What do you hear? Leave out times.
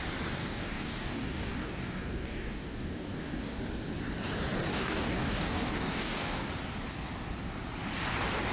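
Sea waves breaking and washing up a sandy shore, swelling louder in several surges, with wind buffeting the microphone.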